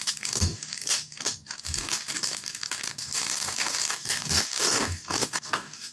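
Plastic courier mailer crinkling and tearing as it is slit with a folding knife and pulled off a cardboard box: a dense run of sharp crackles and rustles, thickest in the middle.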